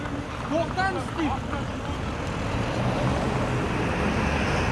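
City bus engine running and pulling away, its low rumble growing louder over the last few seconds.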